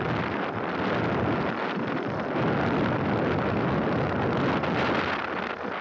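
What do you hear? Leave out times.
Loud wind rushing and buffeting over the microphone of a moving vehicle, with vehicle and road noise underneath.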